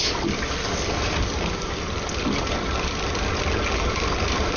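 Water sloshing and trickling around a small fishing boat, over a steady low rumble.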